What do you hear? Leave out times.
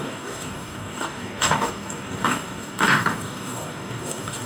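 Scattered clinks and knocks as a RoadPro RPSL-350 slow cooker's glass lid, pot and power cord are handled.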